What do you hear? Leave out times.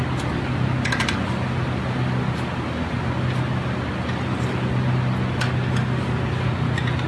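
Large hand tin snips cutting sheet metal, giving a scattering of faint, irregular snips and clicks. A steady low hum runs under them.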